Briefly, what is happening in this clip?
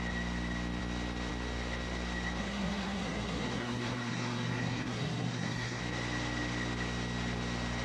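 A steady low hum made of several fixed tones.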